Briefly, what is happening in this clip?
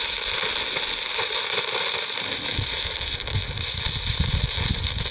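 SUZUKID IMAX80 arc welder running a stick-electrode bead: the arc sizzles and crackles steadily.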